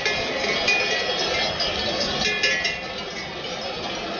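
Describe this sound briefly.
Many livestock bells clanking and ringing without pause, from a large flock of sheep on the move and grazing cows, with sheep bleating now and then.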